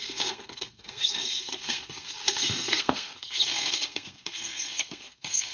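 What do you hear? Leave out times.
Utility knife blade cutting a shallow groove into a styrofoam cooler lid.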